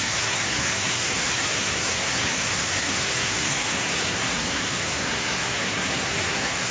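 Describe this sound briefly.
A torrent of water pouring out of a sluice opening in a stone headwall and crashing into an irrigation canal: a loud, steady rush.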